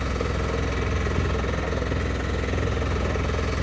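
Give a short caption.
Engine running steadily with a deep, rumbling drone.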